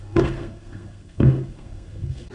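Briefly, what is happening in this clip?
Objects being picked up and set down on a wooden desk while it is tidied.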